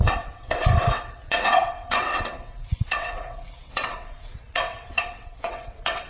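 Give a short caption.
Roasted coriander and cumin seeds being scraped out of a non-stick frying pan into a steel mixer-grinder jar with a steel spoon.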